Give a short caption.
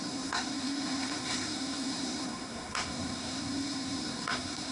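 Three sharp clicks of the push buttons on a SINGCALL wireless call-button pager as they are pressed, over a steady low hum.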